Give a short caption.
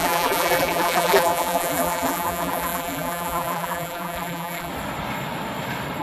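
FS E652 electric locomotive sounding a rapid series of short horn toots.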